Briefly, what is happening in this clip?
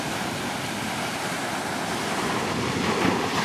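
Sea surf washing on the shore, with wind on the microphone.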